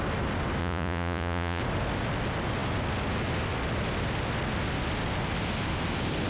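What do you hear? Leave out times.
Loud, steady rush of wind over the microphone of a camera mounted on the outside of a car at full-throttle highway speed, climbing past 100 mph.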